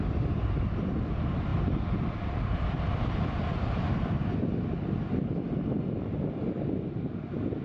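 Boeing 777-300ER's twin GE90-115B turbofans at takeoff thrust during the takeoff roll, a loud, steady rumble heard from behind as the jet accelerates away. The higher part of the sound dulls a little about halfway through.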